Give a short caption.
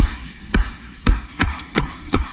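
A wooden club striking the top of a sharpened wooden stake, driving it into the ground.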